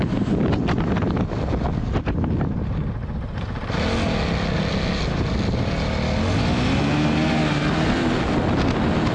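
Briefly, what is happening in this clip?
Honda CRF450RL's single-cylinder four-stroke engine running hard under load, with wind noise on the helmet microphone.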